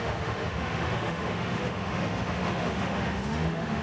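Several antique farm tractor engines running slowly close by, blending into one steady low drone, with one engine's pitch creeping up slightly near the end.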